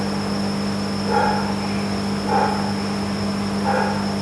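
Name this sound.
aquarium equipment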